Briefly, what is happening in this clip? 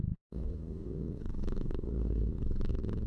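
Domestic cats purring close up.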